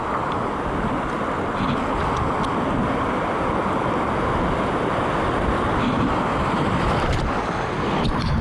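Rushing whitewater river and wind buffeting the camera's microphone as a kayak paddles into a rapid, with several sharp splashes in the last few seconds as waves and spray break over the boat.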